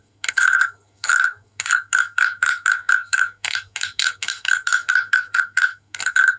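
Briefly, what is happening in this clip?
A hand-carved hollow wooden croaking frog (frog guiro) being played by scraping its wooden stick along the ridged back. Each stroke gives a rasping, resonant croak.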